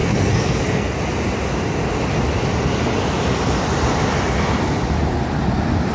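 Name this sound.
ocean waves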